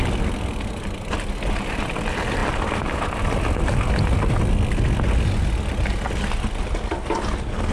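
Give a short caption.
Mountain bike riding down a dirt trail: wind buffeting the action camera's microphone over tyre noise, with scattered knocks and rattles from the bike.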